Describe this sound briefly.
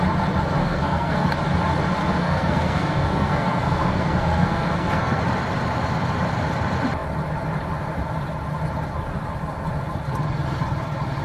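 Motorcycle engine running steadily under way, with road and wind noise.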